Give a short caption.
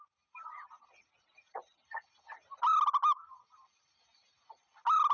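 Zebra dove (bato-bato) calls.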